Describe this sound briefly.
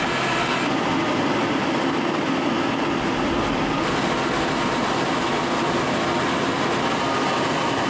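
Leather-working machines running.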